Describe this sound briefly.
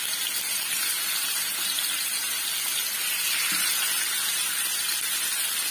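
Spice-marinated chicken pieces sizzling in a shallow layer of hot oil in a nonstick frying pan, a steady hiss.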